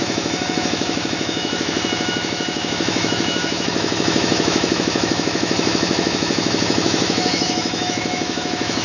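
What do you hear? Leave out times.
Sawmill saw machine running steadily while cutting a mahogany plank fed through by hand, a continuous loud mix of motor hum and sawing noise.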